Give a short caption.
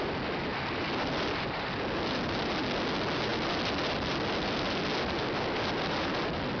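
Loud, steady wind rushing over the microphone of a moving vehicle, mixed with its engine and road noise.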